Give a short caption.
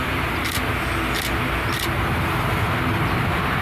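ATR 72-600 turboprop taxiing at low power.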